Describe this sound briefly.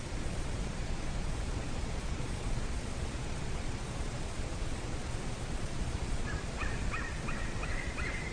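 A steady loud hiss, with three bouts of animal calls.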